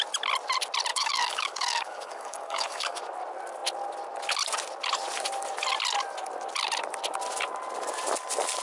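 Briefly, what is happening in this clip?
Dry leaf litter crackling and rustling in irregular bursts of clicks as a deer carcass is cut open with a knife and handled and shifted on the forest floor during field dressing.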